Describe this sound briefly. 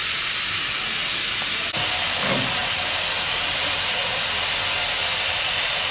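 Steady hiss of steam escaping from Caledonian Railway No.419, a steam tank locomotive standing at rest.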